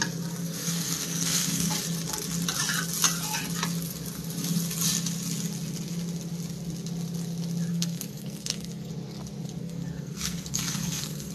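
Egg chow mein sizzling in a black non-stick frying pan while a spatula stirs and tosses the noodles, with repeated light scrapes and ticks of the spatula against the pan over a steady frying hiss.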